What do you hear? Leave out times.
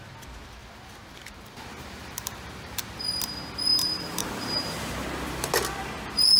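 Light clicks and rattles of the angle grinder, which is not running, being handled and turned over by hand.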